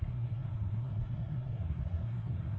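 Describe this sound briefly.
Steady low rumble throughout, with a few faint short calls or chirps above it.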